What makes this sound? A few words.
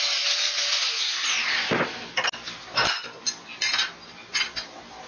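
angle grinder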